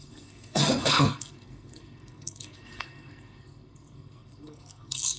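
A person coughing twice in quick succession, about half a second in, with a short breathy hiss near the end.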